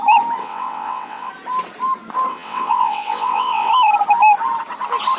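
Zebra doves cooing: quick strings of short, bending notes repeated over and over, with fainter higher chirping notes above them.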